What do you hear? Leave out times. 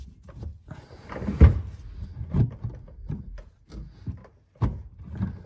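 Channel-lock pliers clicking and knocking against a spin-on oil filter and nearby metal as they are clamped on and the filter is twisted counterclockwise to break its seal.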